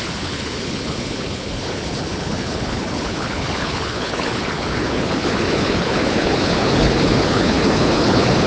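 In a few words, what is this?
ocean surf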